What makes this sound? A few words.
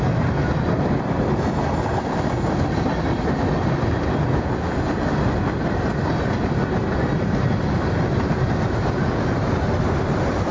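freight train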